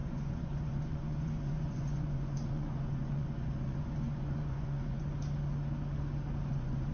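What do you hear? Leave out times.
Cabin noise of a moving city bus: a steady engine drone with road and rattle noise.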